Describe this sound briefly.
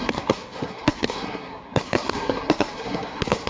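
Display fireworks going off close by.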